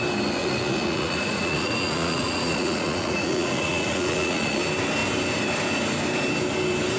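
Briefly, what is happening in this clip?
A machine running steadily with a high whine over a rushing hiss.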